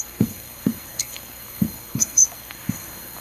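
Dry-erase marker writing on a whiteboard: a quick series of short strokes and taps with a few faint squeaks.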